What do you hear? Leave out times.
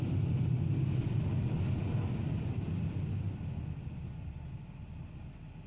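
Athens Metro train heard from inside the carriage, running along the line.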